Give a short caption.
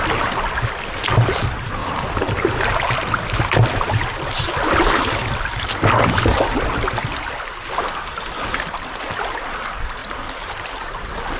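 A raft being rowed along a river: oars dipping and splashing.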